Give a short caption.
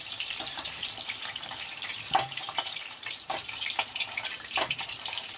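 Whole onions frying in hot oil in a metal kadai, a steady sizzling and crackling, with a metal spatula knocking against the pan several times as the golden-brown onions are lifted out of the oil.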